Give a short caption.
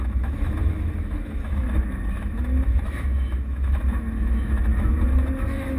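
Off-road vehicle's engine running under a heavy low rumble, its pitch rising and falling as the throttle changes.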